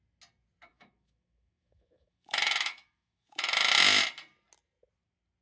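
Pneumatic air hammer with a chisel bit firing in two bursts, a short one and then a longer one about a second long, as it is used to try to drive out old rubber subframe (K-member) bushings.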